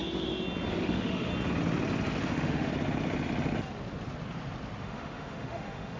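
Road traffic: engines and road noise, with a vehicle horn sounding steadily over it for the first second or two. About four seconds in the sound drops abruptly to a quieter traffic background.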